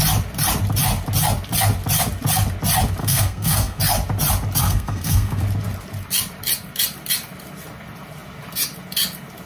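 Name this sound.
knife peeling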